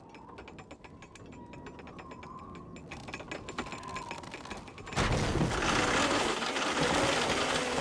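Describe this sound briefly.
Rapid, uneven clicking and rattling of an early oil drilling rig's mechanism.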